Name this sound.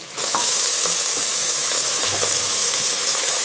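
frying food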